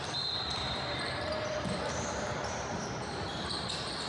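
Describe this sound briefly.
Basketballs bouncing on a hardwood gym floor, with voices and short high squeaks echoing around a large hall.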